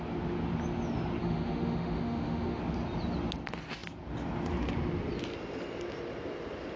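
A vehicle's steady low hum over outdoor traffic noise, easing off about four seconds in, with a single sharp click just before.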